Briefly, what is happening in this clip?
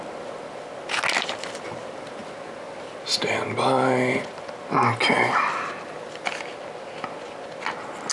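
A man's voice humming and murmuring quietly without clear words.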